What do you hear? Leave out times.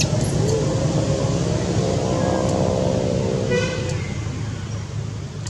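A motor vehicle's engine passing by.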